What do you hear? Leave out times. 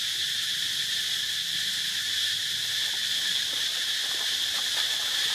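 A steady, high-pitched insect chorus, one unbroken buzzing drone.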